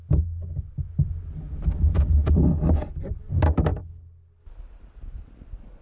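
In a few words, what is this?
knock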